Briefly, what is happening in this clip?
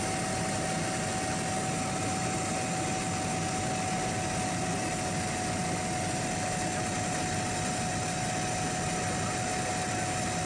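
Helicopter in flight heard from inside the cabin: a loud, steady engine and rotor noise with a constant whine running through it.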